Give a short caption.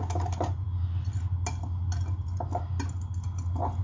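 Wire whisk beating a thin batter in a glass bowl.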